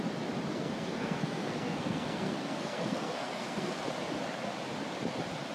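Pacific Ocean surf: a steady wash of breaking waves, with wind on the microphone.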